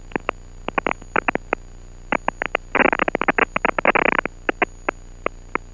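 Irregular crackling clicks on the aircraft's headset-intercom audio, thickening into a dense run in the middle, over a steady hum, with a short high beep near the end.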